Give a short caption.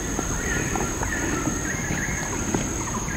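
Forest ambience: a steady high insect drone.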